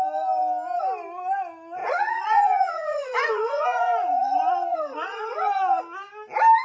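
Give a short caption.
Husky howling: long, wavering howls that slide up and down in pitch.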